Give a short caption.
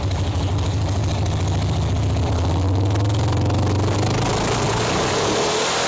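Harley-Davidson Shovelhead V-twin engine running loud and steady just after being started.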